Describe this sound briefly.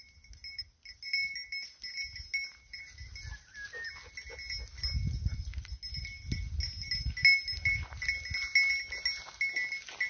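A bell on a goat's collar clinking irregularly as the goats walk out through the grass, with rustling footsteps in the vegetation.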